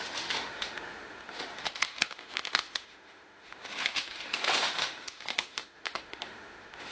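Plastic snack bags crinkling as they are picked up and handled, in irregular rustling bursts with sharp clicks, busiest about four to five seconds in and again near the end.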